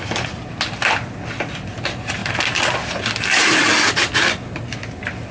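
Paper packaging being handled and opened, with scattered rustles and crinkles and a louder tearing rip about three and a half seconds in that lasts about a second.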